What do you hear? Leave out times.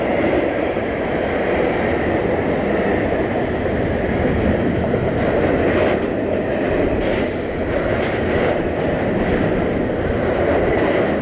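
Freight train of tank wagons passing close by at speed: a loud, steady rumble of wheels on rail. Sharp clacks come through in the later part.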